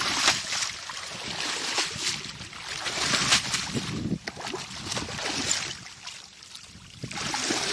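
Muddy shallow water splashing and sloshing in uneven surges as people wade through it and drag a cast net, with a quieter stretch about two-thirds of the way through.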